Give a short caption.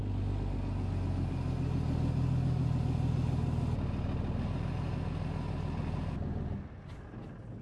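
Ram pickup's Cummins inline-six turbo-diesel running under load as it pulls and turns a gooseneck enclosed trailer. The engine note steps up and down with the throttle several times.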